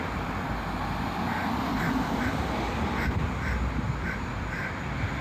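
Steady outdoor background noise with a series of short, repeated animal calls, about two or three a second, starting about one and a half seconds in.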